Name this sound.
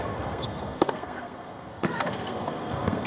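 tennis ball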